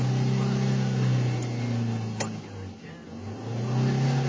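Car engine running, heard from inside the cabin, its pitch held then eased off and raised again near the end. A single sharp click about two and a half seconds in.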